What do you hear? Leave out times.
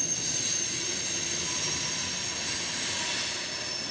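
Freight train cars rolling past at close range, a steady loud noise of wheels on rail with high thin wheel squeals that come and go throughout.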